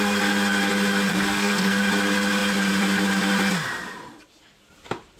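Electric mixer grinder with a steel jar running at a steady pitch, grinding grated coconut with water to extract coconut milk. It is switched off about three and a half seconds in and winds down with a falling hum, followed by a click as the jar is handled.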